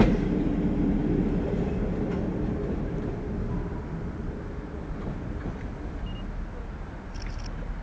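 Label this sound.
train wheels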